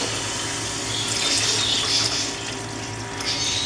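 Grated carrot in ghee and melted sugar sizzling in a hot non-stick pan, with milk poured in from a cup near the end and hissing as it hits the pan.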